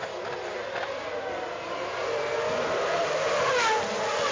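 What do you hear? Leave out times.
2010 Formula One cars' 2.4-litre V8 engines passing one after another at high revs. Their pitch rises and falls over and over as they accelerate, shift and brake, with several cars often heard at once.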